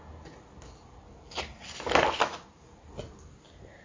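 Paper rustle of a softcover picture book's page being turned and the book handled, lasting about a second around the middle, followed by a faint tap.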